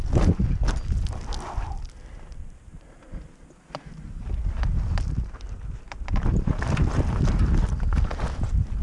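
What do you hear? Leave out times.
Mountain bike ridden over a rough, rocky track, heard from a helmet camera. The tyres and frame rattle and knock over stones above a heavy low rumble.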